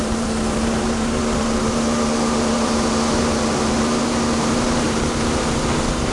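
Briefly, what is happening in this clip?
Airboat's engine and open air propeller running at speed, a loud, constant drone that holds one steady pitch.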